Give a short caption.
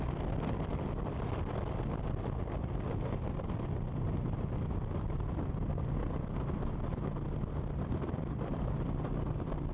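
Harley-Davidson touring motorcycle at highway cruising speed: a steady rush of wind over the microphone with the V-twin engine running underneath.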